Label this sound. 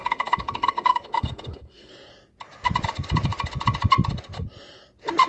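noise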